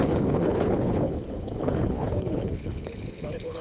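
Wind buffeting a helmet-mounted camera's microphone, mixed with mountain-bike tyres rumbling over a gravel trail. The noise is loudest at the start and eases off, and faint voices come in near the end.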